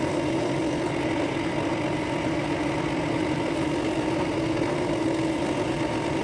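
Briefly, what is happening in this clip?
Drill press running steadily with a small sanding drum in its chuck, sanding out the inside of a dark-wood and brass ring blank; an even, unbroken motor hum.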